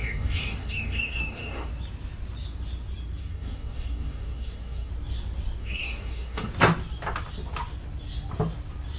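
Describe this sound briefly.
Small birds chirping and trilling in short bursts, heard through the open windows of a ship's steel bridge.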